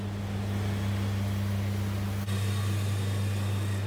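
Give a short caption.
Tyre-changer machine's electric motor turning the turntable with a steady hum, while a steel tyre lever clanks against the wheel rim as a worn motorcycle tyre is pried off.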